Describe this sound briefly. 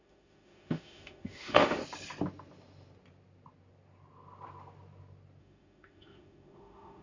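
Puffing on a cigar while lighting it: faint lip-smacking clicks as he draws.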